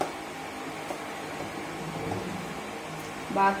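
Batter being stirred by hand in a ceramic bowl, with a few faint knocks of the utensil against the bowl, over a steady room hum. A woman starts speaking near the end.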